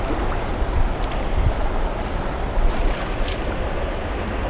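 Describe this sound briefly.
Shallow stream water running.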